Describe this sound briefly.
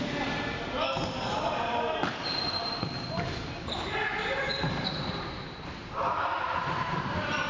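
Futsal match play in an echoing sports hall: the ball is kicked and knocks on the wooden court again and again, while players shout to each other.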